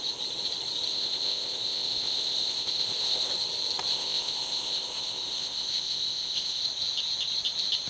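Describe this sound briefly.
Steady high-pitched chorus of night insects trilling without a break.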